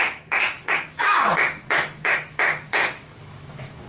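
A man clapping his hands, a run of about nine sharp claps that slows and stops about three seconds in, leaving only low room noise.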